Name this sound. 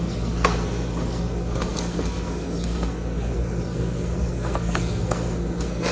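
room tone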